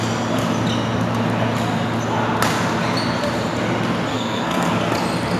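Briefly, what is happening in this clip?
Badminton rackets hitting a shuttlecock during a rally.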